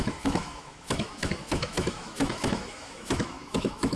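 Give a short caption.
Typing on a computer keyboard.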